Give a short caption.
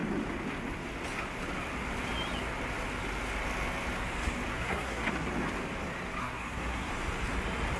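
Terex TV 1300-1 tandem road roller running as it rolls over crushed stone, a steady engine noise.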